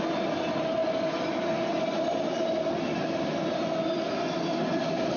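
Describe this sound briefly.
Canadian National diesel freight train approaching, its rumble growing louder.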